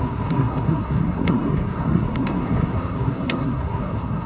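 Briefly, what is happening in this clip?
Wind buffeting and road rumble on a handlebar-mounted GoPro of a moving bicycle.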